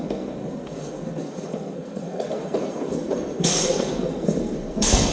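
Longsword sparring bout in a large, echoing sports hall: a steady background of footwork and hall noise, with two sudden loud, sharp sounds about three and a half and five seconds in.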